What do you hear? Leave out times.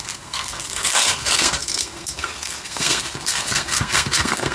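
Paper mailing envelope being slit with a utility knife and torn open, with irregular paper tearing and crinkling.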